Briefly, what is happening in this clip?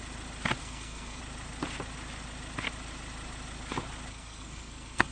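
A 4x4's engine idling steadily, with scattered sharp clicks and knocks.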